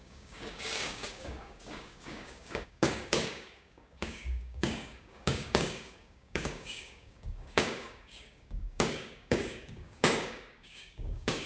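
Boxing gloves smacking into leather paddle focus mitts: a run of sharp slaps, often in quick pairs like one-two combinations, starting about two and a half seconds in and keeping on steadily.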